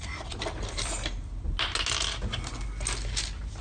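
Small plastic Lego pieces clicking and rattling against each other and the clear plastic cup they are packed in, a few scattered sharp clicks as they are handled.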